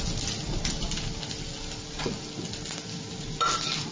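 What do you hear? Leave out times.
Chicken frying and sizzling in a pan, with a few sharp clicks.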